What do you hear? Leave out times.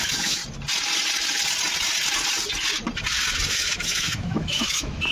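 Old paint being sanded by hand off a Honda Activa scooter's body panel with a sheet of abrasive paper. The result is a rasping scrape in repeated rubbing strokes, with short breaks as the hand shifts position.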